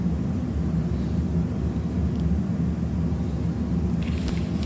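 A loud, steady low rumbling drone with no change in pitch, with a few faint light clicks near the end.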